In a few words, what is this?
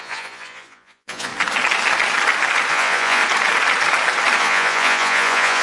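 applause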